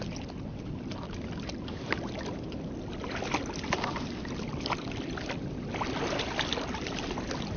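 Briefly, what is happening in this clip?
River water lapping and trickling at the edge of the bank, with scattered small clicks and rustles from handling a spinning rod and reel.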